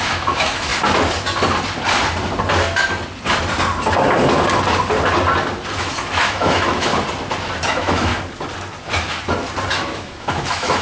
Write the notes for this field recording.
Bowling machine room at Le Colisée. ORTF recording with Sony D100, sound posted by Katarzyna Trzeciak